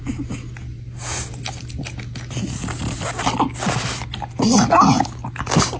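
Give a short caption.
French bulldog taking a treat from a hand and chewing it.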